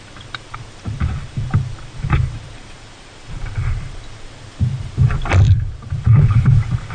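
Plastic kayak hull bumping and knocking against a wooden dock as a person climbs down into it, with low rumbling thuds throughout and a sharp knock about five seconds in.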